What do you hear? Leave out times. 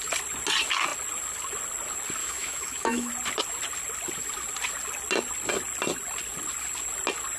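Metal spatula scraping and clinking against a wok while stir-frying fish pieces and greens over a wood fire: irregular sharp clinks with a few longer scrapes, over a steady hiss.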